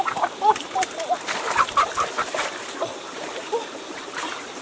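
Chicken clucking and squawking in quick short calls, mixed with splashing water. The calls thin out and grow quieter toward the end.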